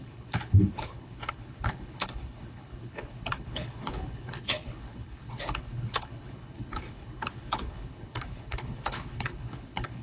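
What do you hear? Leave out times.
Slow, irregular typing on a computer keyboard: faint separate key clicks.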